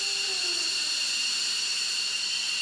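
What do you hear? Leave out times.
F-15C Eagle jet engines (Pratt & Whitney F100 turbofans) running at ground idle after start-up, a loud, steady high-pitched whine.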